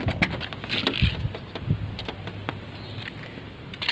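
Front door of a 1992 Daihatsu Zebra van being unlatched and swung open: a series of sharp clicks and knocks with short rustling scrapes.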